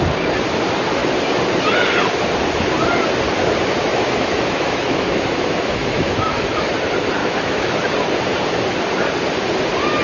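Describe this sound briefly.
Steady, even wash of ocean surf breaking along a sandy beach, with a few faint short high chirps now and then.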